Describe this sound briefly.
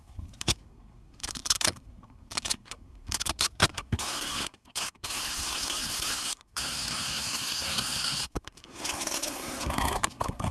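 Hand-working a wooden knife handle.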